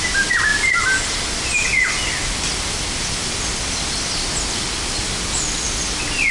Gmina Lubiszyn, Polen - Palace
At a beautiful former hunting palace in the midst of the woods, a bird with a peculiar cry sang for us.
Poland, 27 July 2013, 17:00